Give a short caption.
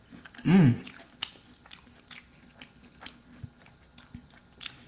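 A person chewing a mouthful of soft chicken pot pie lasagna close to the microphone, with small wet mouth clicks throughout.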